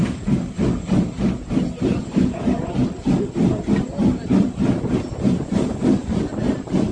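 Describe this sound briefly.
Norfolk & Western No. 475, a 4-8-0 steam locomotive, working close by while hauling the train: a steady, fast rhythm of pulses with hiss, the locomotive's exhaust beats mixed with the rolling of the train.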